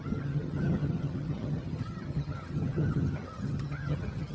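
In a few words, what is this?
bird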